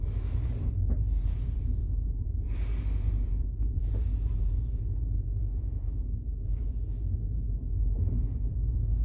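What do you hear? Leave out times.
Traction elevator car travelling in its shaft: a steady low rumble.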